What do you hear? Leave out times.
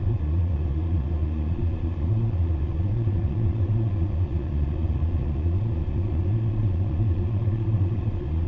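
Steady low drone of a Beechcraft Super King Air 350's twin PT6A turboprop engines and propellers in cruise descent, heard inside the cockpit.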